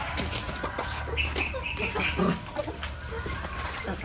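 Chickens clucking faintly in short, scattered calls.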